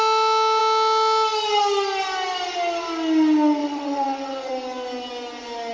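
Air-raid siren sounding a steady tone, then winding down, its pitch falling slowly through the last few seconds. It is the sound of an air-raid alert.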